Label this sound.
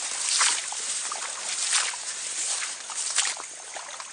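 rustling grass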